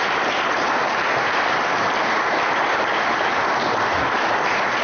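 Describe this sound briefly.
Audience applauding: dense, even clapping at a steady level.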